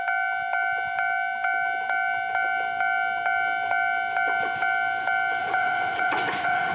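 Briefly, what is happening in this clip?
Japanese level-crossing warning bell ringing with a steady, repeating two-tone ding.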